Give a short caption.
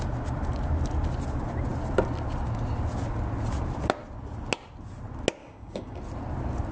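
A plastic side trim panel on a car being handled and pressed into its retaining clips.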